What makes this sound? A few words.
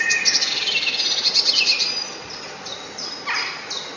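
songbird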